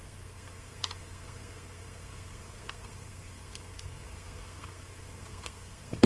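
Light, scattered clicks and taps from handling a hot glue gun while gluing a doll's boot sole, then one louder knock about six seconds in as the glue gun is set down on the cutting mat.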